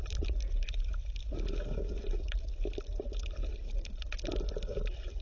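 Underwater ambience: a steady low rumble with bubbling and many scattered crackling clicks.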